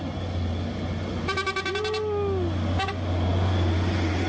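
Heavy dump truck's horn honking as the truck rounds the bend: a pulsing blast about one and a half seconds in, running into a tone that bends up and falls away, then a short second toot about a second later. The truck's engine runs underneath as it passes close by.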